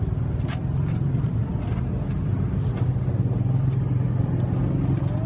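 A steady low engine hum, with a few short light clicks over it.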